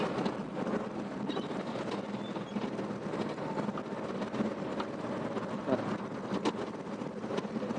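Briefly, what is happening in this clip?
Truck engine running as it drives, heard from inside the cab.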